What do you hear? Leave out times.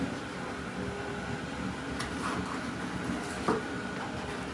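Steady kitchen background hum with a faint high whine, and a few faint short knocks and taps as boiled cabbage leaves are handled and cut with a knife.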